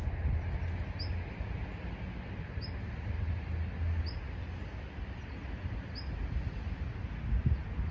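Wind rumbling on the microphone, with a short high chirp about every second and a half from a small bird calling, and a low bump near the end.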